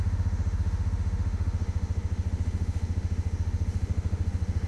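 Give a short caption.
Auto-rickshaw's small engine running steadily, heard from on board.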